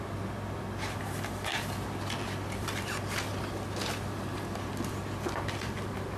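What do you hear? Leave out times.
Blu-ray packaging being handled: cardboard slipcase, paper cover sheet and plastic disc case giving light rustles and scattered clicks and taps.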